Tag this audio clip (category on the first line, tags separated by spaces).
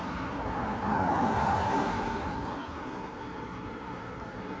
Soundscapes > Urban
Drive-by Car